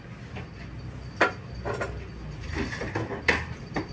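A phone speaker playing video clips: a few scattered knocks and clatters, two sharper ones about one and a half seconds in and again near three and a half seconds, over a low steady background.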